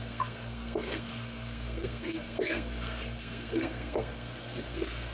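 Kitchen knife knocking sharply against a wet wooden cutting board a handful of times while slicing spoon worms, over a steady low hum.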